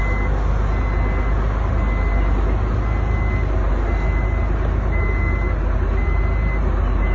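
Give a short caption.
Heavy diesel construction machinery working, its engine running hard with a fast clattering rhythm.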